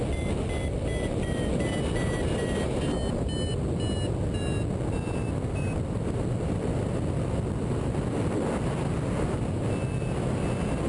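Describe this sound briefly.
Paragliding variometer beeping its climb tone, a quick train of beeps whose pitch slowly rises and falls with the strength of the lift, the sign that the glider is climbing. Loud wind rushes over the microphone underneath.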